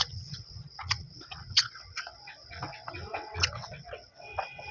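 A person chewing chow mein with close-up mouth sounds, smacking lips with sharp wet clicks about once a second. Near the end comes a sip from a plastic cup. A faint steady high whine sits underneath.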